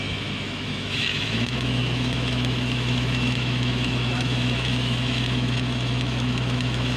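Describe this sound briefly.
Stick (shielded metal arc) welding.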